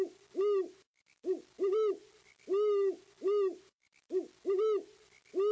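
Owl hooting: a steady series of short hoots, each a quick rise and fall in pitch, about one a second, with now and then a quick double hoot.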